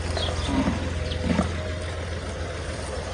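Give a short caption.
Young goats feeding at a trough of fresh-cut green fodder, against a steady low rumble, with small birds giving short high chirps several times.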